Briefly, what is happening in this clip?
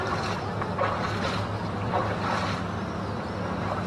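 A boat's engine running with a steady low hum.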